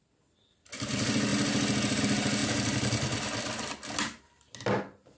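Industrial lockstitch sewing machine starting about half a second in and stitching at a steady fast rate for about three seconds, then stopping. It is followed by two short sharp clicks as the thread is snipped with scissors.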